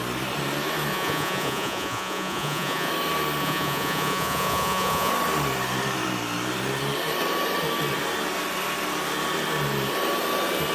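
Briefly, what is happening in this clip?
Hoover EH50500 commercial bagless upright vacuum running steadily as it is pushed back and forth over a rug, with a constant high whine over a lower hum that rises and falls in pitch.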